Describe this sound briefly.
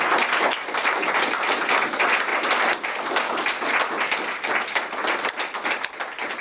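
An audience applauding, many hands clapping together without a break.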